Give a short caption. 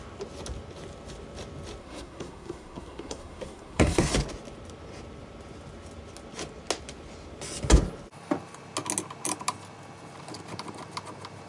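Light metallic clicks, taps and scrapes of nut drivers and small parts as a Fiat 126 BIS starter motor is unscrewed and taken apart by hand, its solenoid, plunger and spring coming off. The clicks are irregular, with a few louder knocks scattered through.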